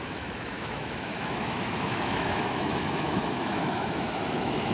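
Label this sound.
ocean waves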